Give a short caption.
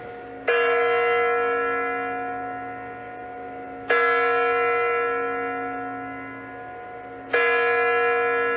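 Kremlin Spasskaya Tower clock bell striking the hour.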